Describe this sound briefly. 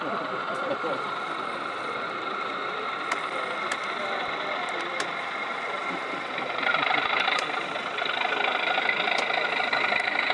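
Sound-fitted model Class 37 diesel locomotive, its English Electric engine sound played through a small onboard speaker, running steadily.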